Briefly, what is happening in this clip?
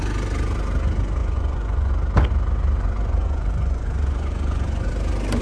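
Mazda Bongo Friendee's WL-T 2.5-litre four-cylinder turbo diesel idling with a steady low drone, heard around and inside the cab.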